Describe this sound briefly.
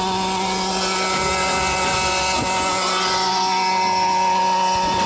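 Large radio-controlled scale model helicopter hovering low, its engine and rotor running at a steady pitch.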